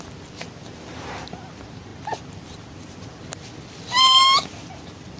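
Newborn kitten crying twice, high-pitched: a cry of about half a second, then a shorter, slightly rising one near the end.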